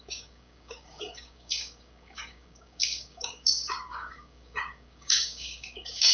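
Fingers mixing rice with curry on a plate, then wet chewing and lip-smacking of a mouthful: a scatter of short squelches and clicks, the loudest near the end.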